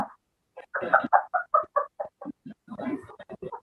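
A woman laughing in a quick run of short 'ha' syllables, about six a second, tailing off and picking up again near the end, heard over a video-call link.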